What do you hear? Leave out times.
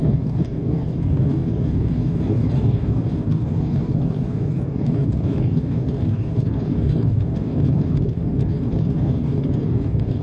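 Steady low rumble of an Airbus A330-200's engines and airflow heard inside the passenger cabin in flight.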